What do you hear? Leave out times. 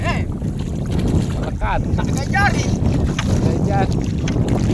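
Wind buffeting the microphone over the swish and splash of shallow sea water as a person wades through it.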